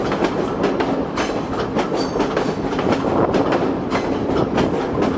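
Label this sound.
train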